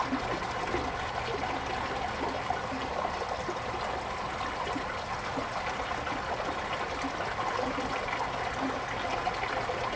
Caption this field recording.
sound of the Flow, Zoom H2n MS+XY